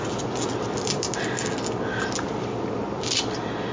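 Small items and their packaging being handled by hand: a scatter of faint light clicks and crinkles about a second in, and a short rustle near the end.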